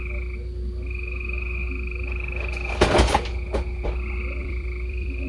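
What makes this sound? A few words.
frogs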